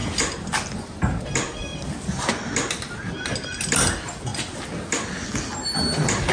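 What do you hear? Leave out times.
Draft mules being harnessed: harness hardware clinking and rattling and hooves shifting on a dirt barn floor, a string of short clicks and knocks.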